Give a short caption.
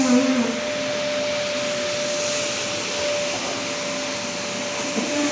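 Single-disc rotary floor scrubber shampooing carpet, its motor running steadily as a constant rushing noise with a steady hum.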